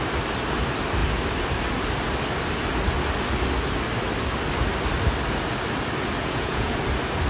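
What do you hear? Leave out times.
Steady rushing of a waterfall and white water tumbling over boulders in a rocky stream.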